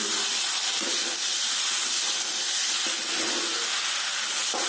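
Pork and daikon leaves frying in a hot wok, a steady sizzling hiss as they are stirred with a metal spatula, with a short knock near the end.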